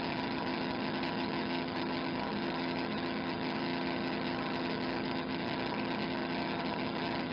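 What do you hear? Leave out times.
Saito 50 single-cylinder four-stroke glow engine running on a test stand, turning a propeller at a steady speed.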